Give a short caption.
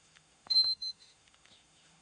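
Australian barking gecko calling.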